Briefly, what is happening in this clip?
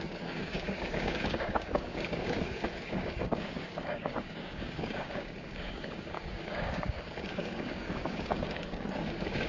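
Mountain bike riding down a rough trail: tyres rolling over dirt and stones, with frequent knocks and rattles from the bike over bumps.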